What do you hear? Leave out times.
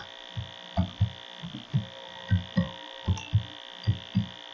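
Computer keyboard typing.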